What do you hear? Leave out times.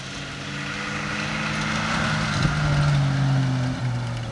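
A 1962 Rover P4 110's straight-six engine pulling hard as the car drives past on a dirt track.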